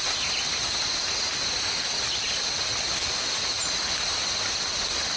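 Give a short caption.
Steady, high-pitched chorus of insects, unbroken and unchanging, with a few faint short chirps here and there.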